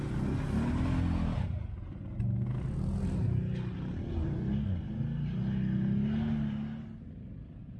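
Quad bike (ATV) engine revving up and down over and over as it is worked through an off-road trial section, its pitch rising and falling; it drops away and goes quieter about seven seconds in.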